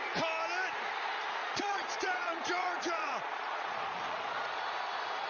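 Large stadium crowd cheering a touchdown, a steady roar throughout, with a man's excited shouts over it in the first half.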